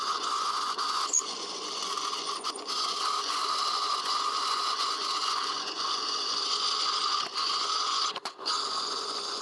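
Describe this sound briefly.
The bicycle's own riding noise as picked up by a frame-mounted camera, sped up in a timelapse: a steady rattling, mechanical noise from the bike and its knobby tyres on a dirt trail, with scattered clicks.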